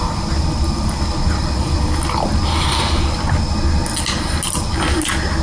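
Biting into and chewing a mouthful of a Subway sub sandwich close to the microphone, with a few short wet mouth clicks in the second half.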